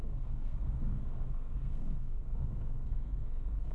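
Steady low rumble inside the cabin of a Toyota FJ Cruiser driving slowly on a dirt forest road: its 4.0-litre V6 and its tyres on the packed dirt, with a few faint knocks from the body.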